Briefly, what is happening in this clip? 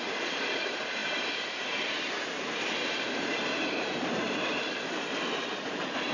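Freight cars rolling past close by: steady wheel-on-rail noise with a faint, wavering high-pitched wheel squeal and clicks of wheels over the rail joints.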